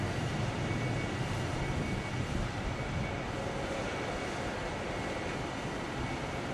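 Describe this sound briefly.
Jet engines of an Embraer 175 on its takeoff run, a steady hissing roar.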